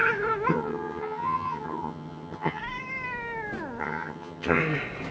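Tabby cat giving two long, wavering meows, the second rising then falling in pitch, as it is pushed aside by hand.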